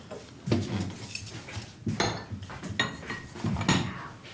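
China cups, saucers and cutlery clinking and knocking on a table as they are handled and set down, in a string of irregular clatters.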